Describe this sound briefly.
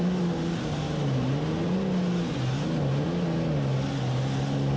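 International Harvester 1066 pulling tractor's straight-piped diesel engine working under load on a pull.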